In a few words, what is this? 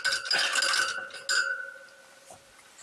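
clatter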